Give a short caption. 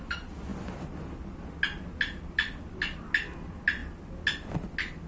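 Light, sharp taps of a paintbrush dabbing on canvas.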